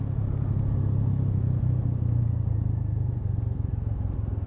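Motorcycle engine running steadily at low street speed, an even low rumble.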